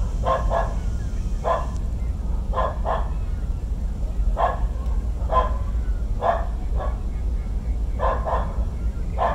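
A dog barking: about eleven short barks over ten seconds, some single and some in quick pairs.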